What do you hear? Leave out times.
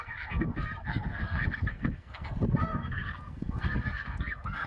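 A flock of snow geese calling: many short, high honks overlapping without pause. Wind buffets the microphone underneath as a low rumble.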